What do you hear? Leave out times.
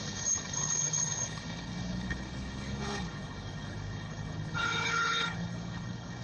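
Road traffic with vehicle engines running and passing, and car horns tooting several times.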